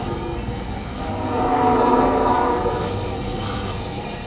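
Air horn of a CSX diesel locomotive on an approaching intermodal train, sounding a steady chord. One blast fades out about half a second in, and a second, longer blast runs from about a second in to past three seconds.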